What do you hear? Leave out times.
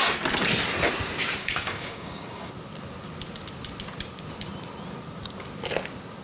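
Thick polenta being scraped out of a stainless steel saucepan into a ceramic bowl.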